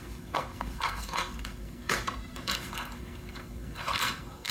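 Hands rustling and crackling through thick curly hair close to the microphone as a section is twisted back and pinned with a bobby pin: irregular short crackles, with a denser run near the end.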